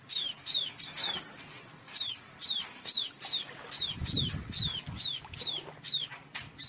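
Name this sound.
fledgling bird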